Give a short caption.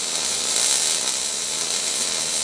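MIG welder arc running steadily while laying a bead on a steel buggy axle, a steady hiss strongest in the high range.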